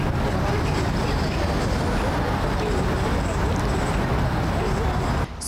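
City street ambience: steady traffic noise with a faint babble of passers-by's voices, cutting off shortly before the end.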